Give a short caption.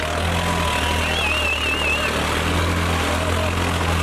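Tractor diesel engine running steadily at a low, even speed as the tractor balances on its rear wheels in a wheelie stunt.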